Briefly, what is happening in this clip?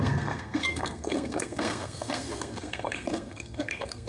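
Close-miked eating sounds: chewing and mouth clicks from a dessert.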